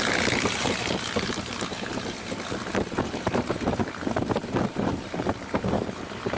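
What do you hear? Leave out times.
Wind rushing over the microphone of an open Ford Model T driving at road speed, with steady engine and road noise beneath and frequent crackling buffets.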